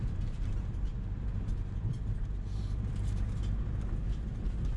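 Steady low rumble of engine and road noise inside a moving vehicle's cabin.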